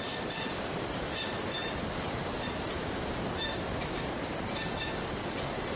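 Steady rushing noise of a white-water river in the gorge far below, with a steady high-pitched drone over it.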